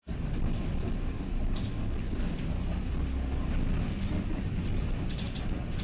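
Loud road noise and low rumble heard from inside a moving car, starting suddenly just after the beginning and running on steadily.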